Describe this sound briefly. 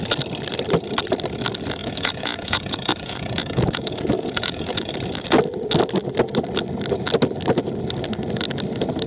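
Cyclocross bike ridden over rough ground, rattling and knocking frequently, under a steady rush of wind on the microphone.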